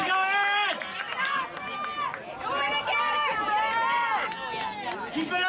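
Several voices shouting and calling out across an outdoor soccer field, long drawn-out calls overlapping one another.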